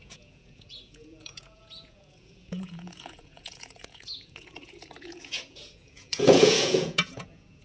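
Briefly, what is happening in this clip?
Steel pots, ladle and cups clinking and knocking while milky tea is ladled and poured through a mesh strainer.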